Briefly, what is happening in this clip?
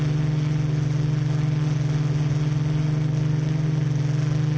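Yuneec Typhoon Q500 4K quadcopter's motors and propellers humming steadily.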